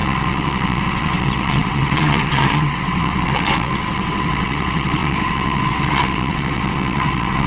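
JCB backhoe loader's diesel engine running steadily, its front bucket pressed against the base of a palmyra palm, with a few short knocks in the middle of the clip and one more near the end.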